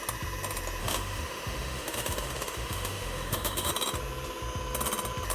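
KitchenAid electric hand mixer switching on about a third of half a second in and running steadily, its motor giving a constant whine as the beaters whip a thin egg-white-protein batter in a glass bowl toward soft peaks.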